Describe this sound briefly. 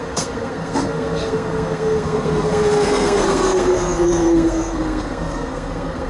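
Tram running on its track.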